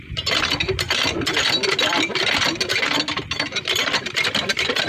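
Small engine of a field irrigation water pump starting about half a second in, then running with a fast, rattling beat.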